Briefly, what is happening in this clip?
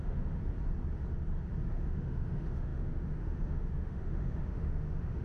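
Jet airliner cabin noise during landing, heard from a window seat over the wing: a steady deep rumble of engines and rushing air.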